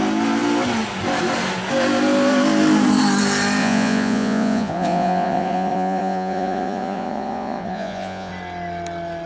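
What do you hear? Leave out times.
Renault Clio II rally car's four-cylinder engine under hard acceleration.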